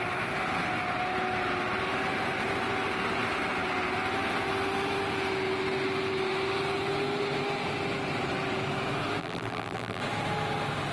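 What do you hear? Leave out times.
Hino 280 JD dump truck's diesel engine pulling steadily under load as the truck passes close by, with a steady engine note that slowly creeps up in pitch.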